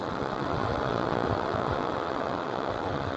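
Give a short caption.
Sea surf on a sandy beach.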